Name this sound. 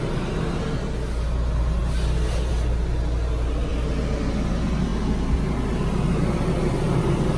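air conditioner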